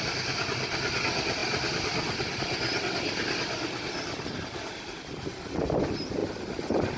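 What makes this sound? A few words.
diesel locomotive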